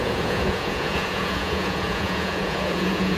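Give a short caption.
Countertop blender motor running steadily, puréeing a thick mash of scotch bonnet peppers, mango and garlic.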